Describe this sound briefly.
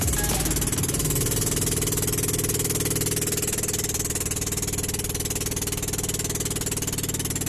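Engine of a motorized outrigger boat (bangka) running steadily while under way.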